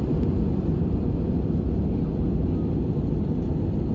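Steady jet airliner cabin noise in cruise: an even, low rush of airflow and engines heard from a window seat over the wing.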